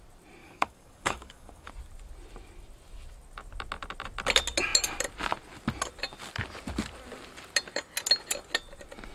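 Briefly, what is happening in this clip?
Spanner clicking and clinking on the flywheel nut of a Stihl 028 AVS chainsaw as the nut is loosened and unscrewed, with the saw's body knocking against the wooden board.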